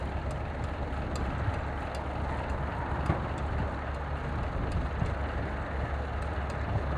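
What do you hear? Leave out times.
Small diesel shunting locomotive's engine running steadily at low revs, with scattered metallic clanks and knocks.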